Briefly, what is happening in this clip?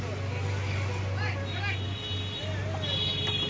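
A vehicle engine idling with a steady low hum.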